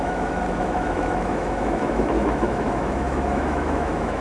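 Train rumbling past on the track, a steady, even low noise. A faint steady high tone fades out about a second in.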